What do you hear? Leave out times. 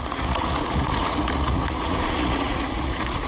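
Mountain bike riding fast along a dirt forest track.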